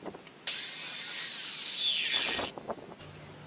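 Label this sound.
mitre saw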